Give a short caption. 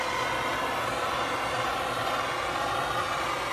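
Handheld propane torch burning with a steady hiss, its flame played over wood boards to char the surface.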